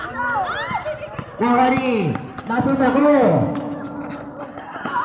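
Several people shouting and calling out over a basketball game, with loud drawn-out calls rising and falling in pitch about one and a half and two and a half seconds in.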